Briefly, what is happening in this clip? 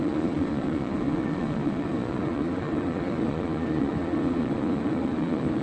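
Steady mechanical drone of a mesh-belt IQF quick freezer's refrigeration machinery running.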